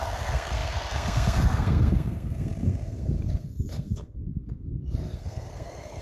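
RC snowmobile's brushless electric motor and track running over packed snow, fading as the sled drives away, with an uneven low wind rumble on the microphone.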